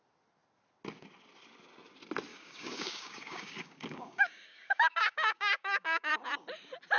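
Wooden skimboard scraping across icy snow, with knocks as the rider goes down, starting about half a second in. From about four and a half seconds in, loud laughter close to the microphone in quick repeated bursts, the loudest sound.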